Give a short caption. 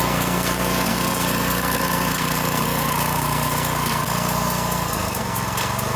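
Single-cylinder petrol engine of a PowerPlus POWXG9100 pressure washer running steadily.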